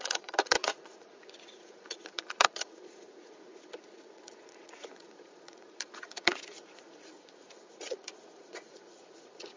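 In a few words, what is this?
sand rammer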